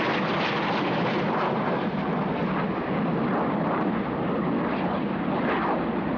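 Formation of BAE Hawk T1 jets flying by, their Rolls-Royce Turbomeca Adour turbofans giving a loud, steady jet noise that starts to fade near the end.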